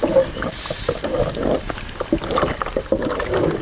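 Wooden spoon stirring water in a clay cooking pot, with irregular knocks and scrapes of wood against clay. The water is not yet hot.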